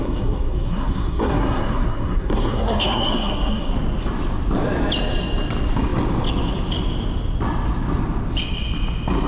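Tennis rally on an indoor hard court: rackets striking the ball back and forth, a few sharp hits a couple of seconds apart, echoing in a large hall.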